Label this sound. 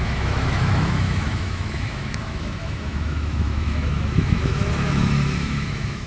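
motor vehicle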